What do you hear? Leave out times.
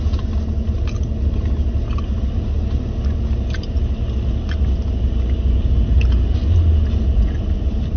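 Chewing and biting of someone eating a wrap, with small scattered mouth clicks over a steady low hum inside the car.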